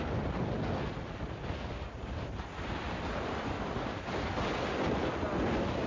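Loud wind buffeting the microphone of a camera carried on a moving scooter: a steady, deep rushing noise.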